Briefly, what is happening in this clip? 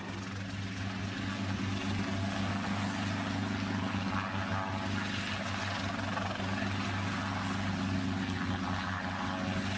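Light helicopter running.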